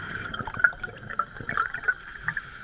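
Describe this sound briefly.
Scuba breathing through a regulator underwater.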